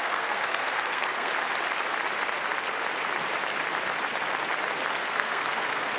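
Steady applause from a large audience of many people clapping together in a big hall.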